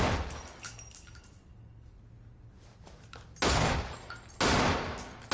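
Glock pistol firing in an indoor shooting range: one shot, then after a pause of about three and a half seconds three more shots about a second apart, each echoing off the hard walls.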